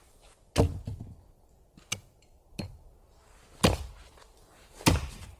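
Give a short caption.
Wood being chopped with an axe or hatchet: about six sharp, irregularly spaced strikes.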